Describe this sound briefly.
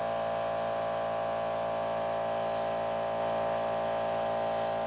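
Gravity-feed air spray gun spraying primer: a steady hiss of compressed air that stutters and drops out briefly a few times as the trigger is let off, over a constant machine hum.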